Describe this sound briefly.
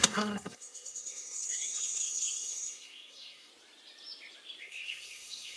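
Birds chirping and tweeting throughout.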